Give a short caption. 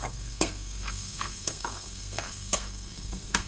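A metal spoon stirring onion and tomato masala in a metal pan, scraping and knocking against the pan in quick runs of clicks with a couple of short pauses, over a steady sizzle of the masala frying on low heat.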